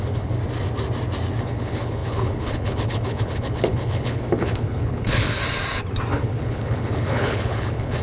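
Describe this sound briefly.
A rag rubbing and wiping across the engine's intake gasket surface to clear off old gasket material.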